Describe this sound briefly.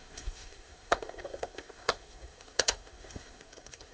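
Hands handling the plastic case of an Atari XC12 cassette recorder.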